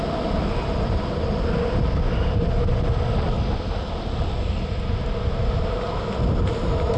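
Skateboard wheels rolling along an asphalt path: a steady low rumble with a constant hum over it.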